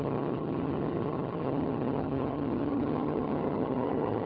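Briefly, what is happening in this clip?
New Flyer D40LFR diesel transit bus heard from on board.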